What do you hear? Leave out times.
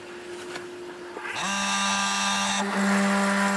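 Bench grinder running with a small brass knife guard held against its wheel and ground, a steady motor hum under a grinding hiss.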